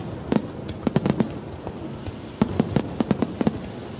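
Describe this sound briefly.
Aerial fireworks bursting in a dense rapid-fire barrage.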